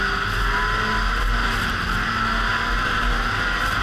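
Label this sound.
snowmobile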